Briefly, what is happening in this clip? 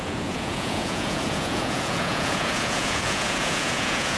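Ocean surf breaking and washing up a sandy beach, with wind buffeting the microphone.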